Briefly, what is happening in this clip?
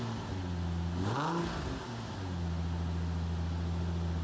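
Nissan 350Z's 3.5-litre V6 through a Circuit Werks single-exit catback exhaust with its silencer removed and test pipes in place of the catalytic converters.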